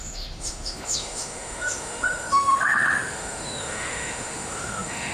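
Forest ambience with wild birds chirping: short, sharp falling whistles and chirps from about half a second in, over a steady high-pitched hum.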